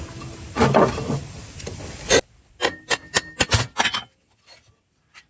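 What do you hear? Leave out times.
Hammer blows on metal, knocking the mower engine's stuck clutch loose.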